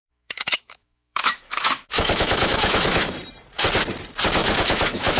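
Automatic gunfire: a few short volleys of rapid shots, then two long sustained bursts with a brief pause between them, cutting off abruptly.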